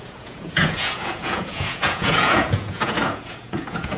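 A large corrugated cardboard box being folded into shape by hand. Its flaps are rubbing and scraping against each other in irregular rustles, starting abruptly about a second in.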